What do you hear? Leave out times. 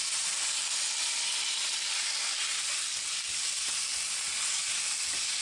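Soft scraping of a silicone spatula stirring beaten eggs in a wooden bowl.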